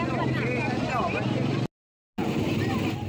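Crowd of many people talking at once, with a steady low hum underneath. The sound drops out completely for about half a second midway, then the chatter resumes.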